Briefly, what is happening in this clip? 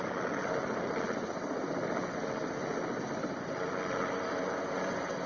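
Cargo helicopter hovering with a long line slung beneath it.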